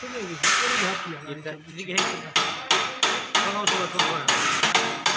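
A loud scraping clatter about half a second in, then a quick even series of sharp metal-on-metal knocks, about three a second, like hammer blows on steel.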